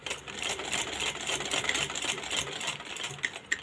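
Singer sewing machine stitching at a steady rapid pace, its needle mechanism clattering, starting just after the beginning and ending in a few separate clicks as it slows near the end.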